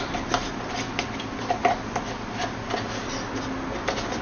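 Light, irregular clicks and taps of a spoon against a carton as thick condensed milk is poured and scraped out into a blender jar, with a cluster of louder clicks near the end.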